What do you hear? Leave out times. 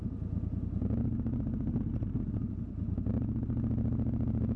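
Triumph Scrambler 1200 XC's parallel-twin engine running under steady throttle at a constant cruising speed.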